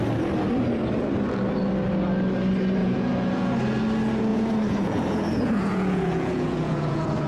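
Racing car engines running loud and steady, their pitch sliding as they rev, with one note falling in pitch about four to five seconds in.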